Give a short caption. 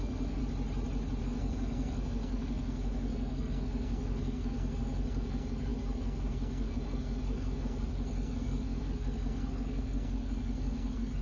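2007 GM/Chevrolet heavy-duty 6.0L V8 gasoline engine idling steadily.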